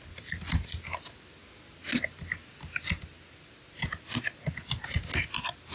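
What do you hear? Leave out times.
Typing on a computer keyboard: runs of quick key clicks with short pauses between them.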